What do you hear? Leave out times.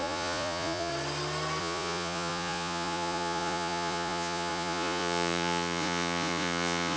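Industrial thickness planer switched on.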